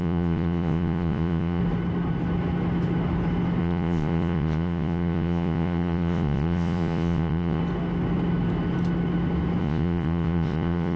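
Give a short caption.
Cabin noise of a Boeing 737 in flight, heard from a seat over the wing: the steady rushing drone of its CFM56 turbofan engines and the airflow, with a constant low hum running under it.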